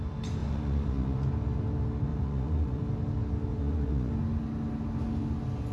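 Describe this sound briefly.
Steady hum of workshop machinery.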